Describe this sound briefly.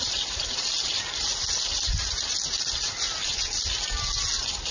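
Water from a garden hose spraying onto shrubs and the ground: a steady hiss with a fine patter of drops on leaves.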